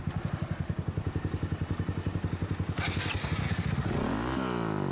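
2014 Honda Grom's single-cylinder 125 cc engine running through a knockoff aftermarket muffler: idling with a steady pulsing beat, then the throttle is blipped about three seconds in and the revs rise and fall near the end.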